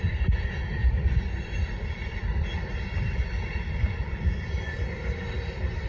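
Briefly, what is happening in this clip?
Freight train's tank cars and covered hoppers rolling past on steel rails: a steady low rumble of wheels on track, broken by a few sharp knocks.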